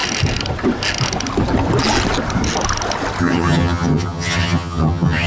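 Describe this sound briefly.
Noises aboard a small fishing boat during a fight with a fish: irregular knocks and clunks over water and wind noise.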